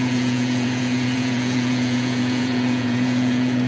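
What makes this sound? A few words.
motor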